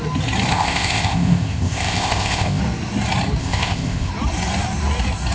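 Doodlebug tractor's engine running steadily, a deep low rumble with no revving.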